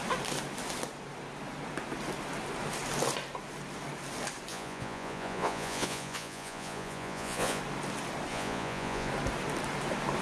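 Plastic bubble wrap crinkling and crackling as it is pulled off a cardboard box, with several sharp crackles, over the steady hiss of heavy rain.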